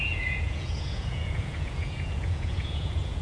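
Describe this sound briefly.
Small birds chirping and singing on and off over a steady low rumble.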